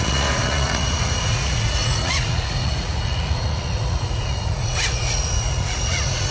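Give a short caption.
Small RC helicopter spooling up.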